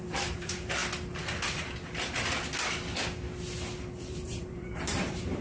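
Irregular sharp clicks and knocks, about seven of them, over a faint steady hum.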